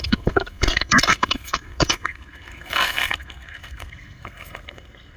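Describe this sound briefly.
Carp groundbait being mixed by hand: a quick run of clicks and rattles from dry pellets and their containers.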